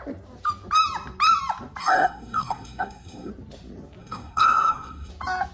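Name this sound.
puppy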